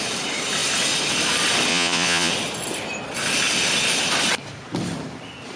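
Large sectional garage door coming down, a steady noisy rumble of the door running in its tracks that stops abruptly a little over four seconds in.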